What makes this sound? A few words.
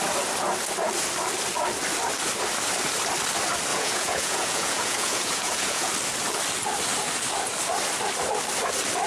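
dog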